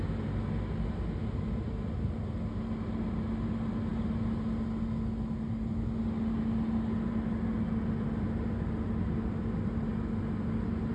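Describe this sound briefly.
Fire truck's diesel engine running steadily, a constant droning hum with little change in level.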